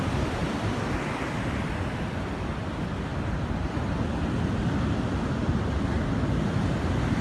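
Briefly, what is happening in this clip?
Ocean surf breaking and washing in against a sea wall: a steady, even rushing noise.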